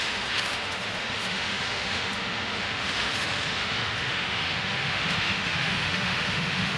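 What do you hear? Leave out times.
Steam locomotive working hard at the head of a heavy freight train, its exhaust growing steadily louder as it approaches.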